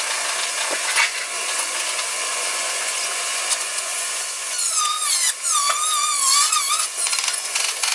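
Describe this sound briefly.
Metal-shop work noise, sped up by time-lapse: welding and grinding on stainless-steel table frames come through as a steady high-pitched hiss with many sharp clicks.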